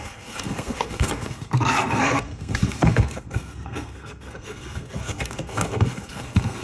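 Cardboard box flaps and a cardboard packing insert being handled and folded open: irregular scraping and rubbing of cardboard, with a louder rasp about one and a half seconds in and a sharp knock about a second later.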